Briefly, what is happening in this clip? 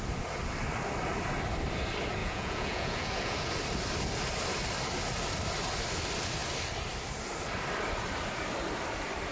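Surf breaking and washing up onto a sandy beach, with wind rumbling on the microphone.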